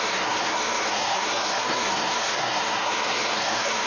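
Standard Gauge tinplate toy trains running on three-rail tinplate track: a steady, dense rolling noise of metal wheels on the rails, with a faint steady whine.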